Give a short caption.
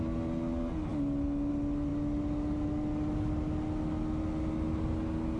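Bajaj Pulsar NS200's single-cylinder engine heard from the bike while riding.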